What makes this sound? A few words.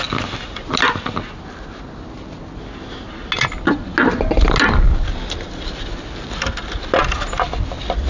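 spray paint can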